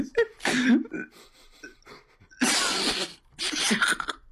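A man's exaggerated voice drawing out 'I smell... cheese', with a loud, rough burst of breath about two and a half seconds in, just before 'cheese'.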